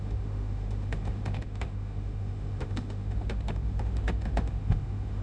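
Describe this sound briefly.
Computer keyboard typing: irregular, quick keystroke clicks over a steady low hum.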